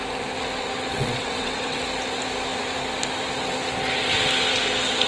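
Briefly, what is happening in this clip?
Raw nendran banana slices frying in hot coconut oil in a pan.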